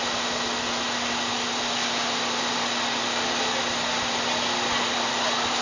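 Steady whir of a large fan with a constant low hum under it, unchanging throughout.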